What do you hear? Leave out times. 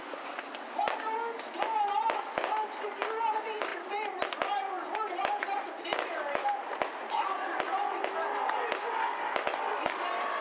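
Fireworks going off.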